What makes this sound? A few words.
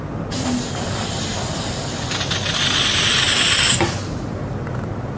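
butane refill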